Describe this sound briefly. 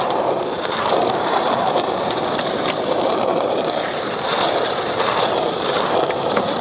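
Skateboard wheels rolling over concrete.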